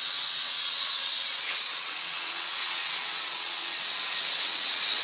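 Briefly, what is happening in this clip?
Handheld power cutter running continuously as it cuts stone, giving a loud, steady, high-pitched whine.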